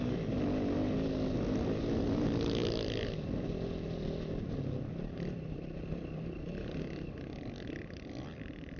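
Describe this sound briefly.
Off-road vehicle engine running and revving in repeated surges, its pitch rising and falling.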